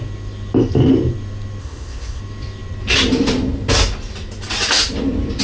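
Stone pestle knocking against a stone molcajete, a few sharp clacks with short scraping sounds in between.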